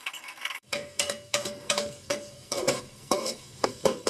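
A steel slotted spoon scraping and clinking against an aluminium pot, stirring masala frying in oil, with a steady sizzle beneath. The strokes come from about a second in, roughly two or three a second.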